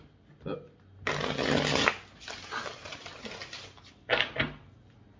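A deck of tarot cards being shuffled by hand: a dense rush of cards about a second in, lasting under a second, followed by fainter rustling.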